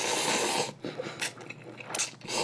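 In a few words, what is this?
noodle slurping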